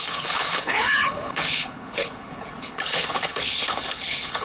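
A cat meows once, about a second in, a short call that rises and falls, among scattered sharp clicks.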